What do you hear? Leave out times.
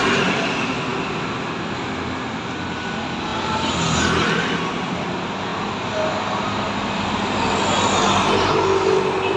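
Steady city street traffic at an intersection: motor scooters and cars passing one after another.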